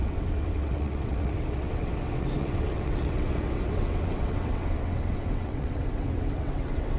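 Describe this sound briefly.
Alexander Dennis Enviro500 double-decker bus running, its diesel engine a steady low drone whose note shifts several times.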